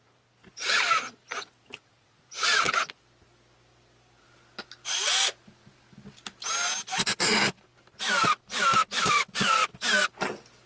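Cordless drill driving screws into wood in a series of short trigger bursts, each a brief whine of the motor. The loudest comes about seven and a half seconds in, with a quick run of bursts after it.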